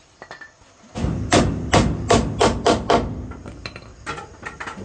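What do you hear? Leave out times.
Hammer driving nails into wooden boards.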